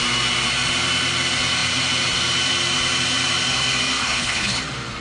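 Oster countertop blender running steadily as it blends a liquid marinade, then switched off near the end, its motor winding down.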